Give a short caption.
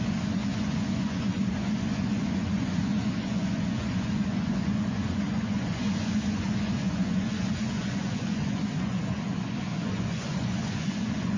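Steady low roar of a commercial kitchen wok station under a large wok of simmering stew, with a metal ladle scraping in the wok now and then.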